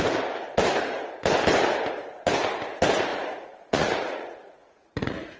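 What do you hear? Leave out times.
Decibel Disruptor multi-shot fireworks cake firing: a faint pop.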